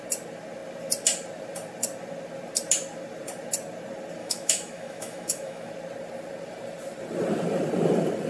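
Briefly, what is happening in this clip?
Heating-element relay from a Zojirushi water boiler, its cover cut open, clicking sharply and irregularly about a dozen times as it switches.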